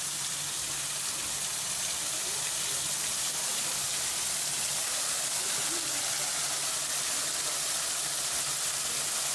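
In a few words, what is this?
waterfall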